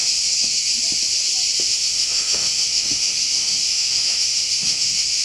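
Dense, steady chorus of crickets: a continuous high-pitched shrill, incredibly loud.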